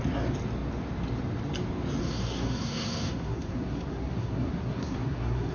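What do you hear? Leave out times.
Table-handling sounds while making a cabbage wrap.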